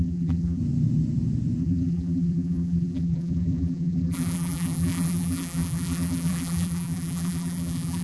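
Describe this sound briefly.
Steady low motor hum.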